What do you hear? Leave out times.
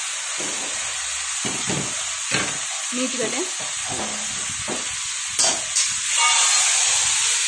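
Chicken chilli frying in a black wok: a steady sizzle, with a long steel spatula scraping and clinking against the wok as the pieces are stirred.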